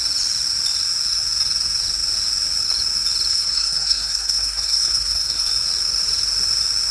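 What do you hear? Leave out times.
Insects calling in a steady, unbroken high-pitched chorus.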